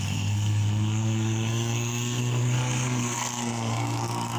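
Demolition-derby car's engine running hard at high revs as the car drives by, one steady engine note that climbs slightly in pitch and then eases off.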